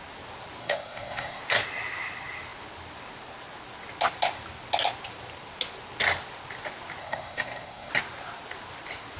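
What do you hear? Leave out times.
Plastic spring toy clicking and clacking in scattered sharp taps as a cat bats it with its paw, about a dozen irregular clicks with quiet between.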